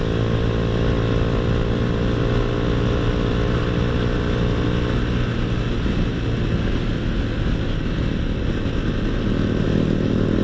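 Honda Astrea Grand's single-cylinder four-stroke engine under throttle while riding, its exhaust note a deep, mellow bass through a gutted Honda Revo Absolute muffler. The engine note holds fairly steady, wavering a little around the middle.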